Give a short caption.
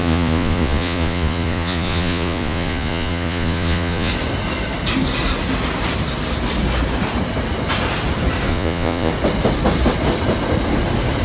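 Diesel-hauled container freight train approaching and passing close by, its GL- and RL-class locomotives leading. The locomotives' engine note builds.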